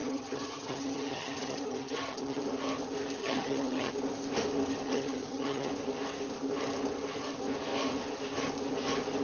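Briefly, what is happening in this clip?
Wimshurst machine running, a steady whir with a fine sizzling crackle from the high-voltage discharge driving a small electrostatic rotor.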